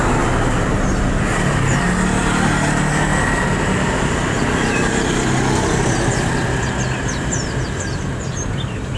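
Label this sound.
songbird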